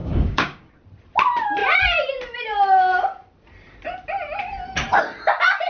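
A dart strikes the spinning mystery-wheel dartboard with a short sharp knock under half a second in. It is followed by a girl's long wavering cry that falls in pitch, then laughter.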